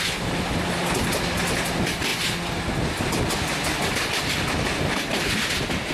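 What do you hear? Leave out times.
Passenger coach wheels clattering over rail joints and points, heard from an open carriage window: irregular runs of sharp clicks over a steady rolling rumble.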